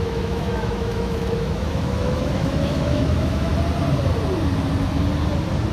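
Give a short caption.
Inside a 2022 Gillig Low Floor Plus 40-foot CNG transit bus under way: a steady drone of the natural-gas engine and road noise.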